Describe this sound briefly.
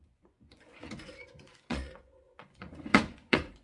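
Bench press working a core-sizing swage die.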